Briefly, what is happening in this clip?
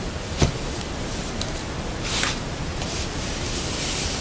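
EVA foam sheets and a foam-covered milk-carton staircase being handled and shifted on a cloth-covered surface: soft rubbing and sliding noises with a few light knocks, over a steady background hiss.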